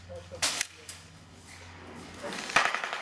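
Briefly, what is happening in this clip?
Airsoft guns firing.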